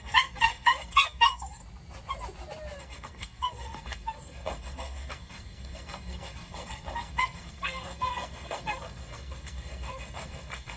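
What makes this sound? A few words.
dog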